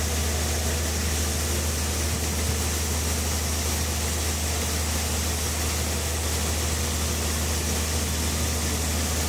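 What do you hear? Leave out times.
Large band sawmill's drive running steadily with a loud, low hum while a log is positioned on the carriage, not yet cutting.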